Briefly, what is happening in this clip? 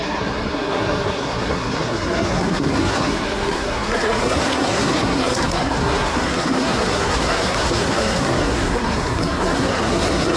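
Sea waves washing and breaking against the rocky shoreline, swelling and easing several times, with wind buffeting the microphone.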